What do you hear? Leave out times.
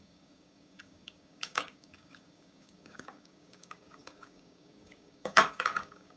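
Hands squeezing, stretching and peeling a clear soap-and-water slime, making scattered wet clicks and sticky pops.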